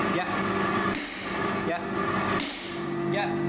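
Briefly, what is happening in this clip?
Hand hammer striking red-hot steel bar on an anvil.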